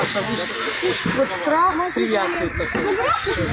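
Several people's voices talking indistinctly and overlapping, with a few quick high rising calls among them.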